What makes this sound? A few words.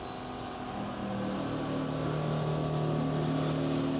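engine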